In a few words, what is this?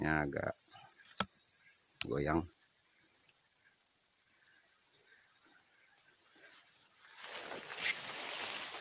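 insects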